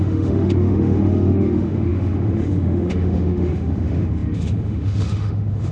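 An engine running steadily, a low even hum with a few faint ticks over it.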